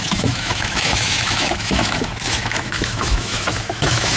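Paper and packaging rustling and crinkling as parts are handled, with scattered small clicks and taps.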